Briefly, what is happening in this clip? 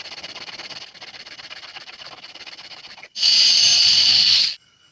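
Hand-filing a small PVC part with a flat metal file.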